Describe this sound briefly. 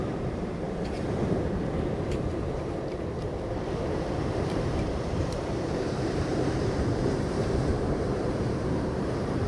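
Sea surf washing against the rocks, with wind buffeting the microphone.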